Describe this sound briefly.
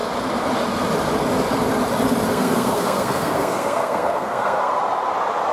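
Steam-hauled passenger train passing at speed, its coaches clattering over the rails.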